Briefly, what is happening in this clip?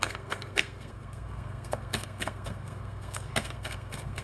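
A deck of tarot cards being shuffled and cut by hand: a long run of irregular, crisp card clicks and snaps.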